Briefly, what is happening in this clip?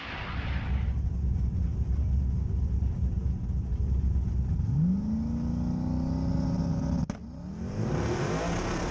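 Drag car making a pass: the engine's revs climb and drop several times as it shifts through the gears.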